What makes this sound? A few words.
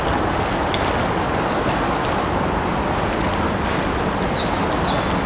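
waterside ambience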